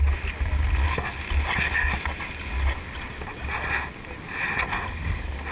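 Low, gusting wind rumble buffeting a GoPro Hero 2's microphone, with a few short scrapes and knocks as skis and poles shift on packed snow.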